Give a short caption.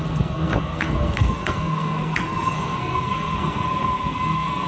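Sydney Trains electric passenger train moving past the platform: a steady rumble with scattered clicks, a held whine and a lower tone gliding down in pitch.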